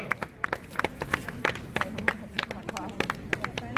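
A few spectators clapping steadily by hand, sharp separate claps several times a second, with faint voices beneath.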